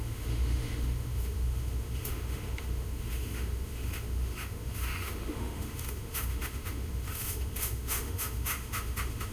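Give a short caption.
Standard aluminum double-edge safety razor with a Kai blade scraping through lathered stubble on the neck and jaw, in runs of quick short strokes with pauses between them.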